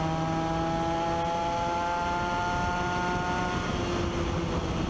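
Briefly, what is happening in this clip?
Onboard sound of a Comer 50cc two-stroke kid kart engine at racing speed. Its pitch climbs steadily on the straights, drops when lifting for corners, and rises quickly again coming out of them.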